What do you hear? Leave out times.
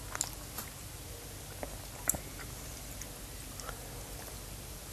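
Close-miked mouth sounds of a man chewing, with a few sharp wet clicks of the lips and tongue, over a steady low hum.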